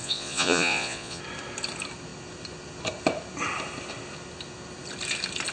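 Methyl hydrate pouring and dripping from a jug into a plastic cup holding a carburetor, with scattered drips and small splashes, while the carburetor is rinsed to drive the water out of it.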